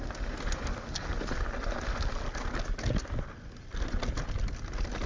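Mountain bike rolling fast down a rough dirt-and-stone trail: tyres crunching over the ground and the bike clattering over bumps, with wind buffeting the microphone.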